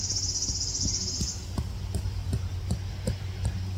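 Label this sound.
insect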